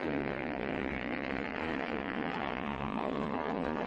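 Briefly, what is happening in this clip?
Aircraft flying in an air-show display, heard from the crowd line as steady, loud engine noise.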